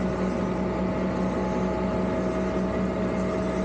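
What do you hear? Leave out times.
Zoomlion ZE370E excavator running steadily: a constant loud diesel drone with a hydraulic whine that drifts slightly in pitch as the boom lifts the mulcher head.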